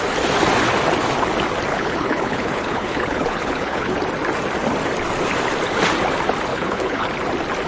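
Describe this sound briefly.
Steady rushing water, swelling briefly now and then, as of surging flood water or waves.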